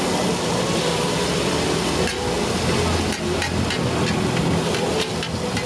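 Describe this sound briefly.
Pork belly slices and cut sausages sizzling on a hot flat-top griddle, a steady hiss.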